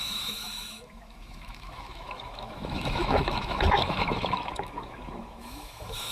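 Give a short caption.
Scuba diver breathing through a regulator underwater.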